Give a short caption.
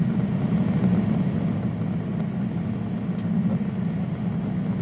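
Steady in-flight cabin noise of a Boeing 767-300ER: a low engine and airflow drone heard inside the cabin, even in level throughout.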